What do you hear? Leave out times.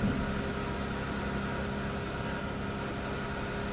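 Mack McNeilus front-loader garbage truck's diesel engine running steadily.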